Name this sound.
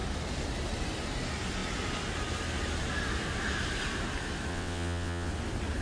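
animal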